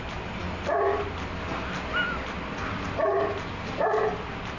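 A dog barking: three short barks, one about a second in and two more close together near the end, over a steady low hum.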